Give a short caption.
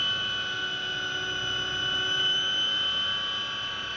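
Hughes OH-6A helicopter on the ground, heard from inside the cockpit: the Allison T63 turboshaft's steady high whine over the rotor and engine noise.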